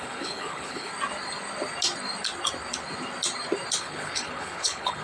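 Close-miked eating of rice and bamboo-shoot salad: a string of sharp, irregular wet clicks and smacks from chewing, starting about two seconds in.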